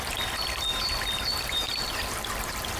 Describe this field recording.
Rivulet in the forest of Baden-Baden, tractor passing by